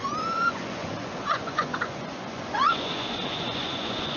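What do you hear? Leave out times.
Steady rush of white water pouring over a rock cascade at a waterfall.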